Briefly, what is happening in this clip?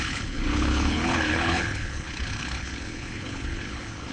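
Dirt bike engine running while riding off-road.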